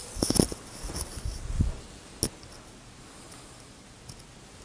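A few brief knocks and rustles in the first two seconds, then one sharp click, all faint against the quiet of an empty room.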